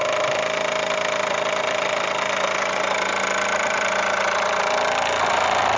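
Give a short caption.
Small model steamboat engine running on compressed air instead of steam, making a fast, even chuffing of many quick exhaust beats.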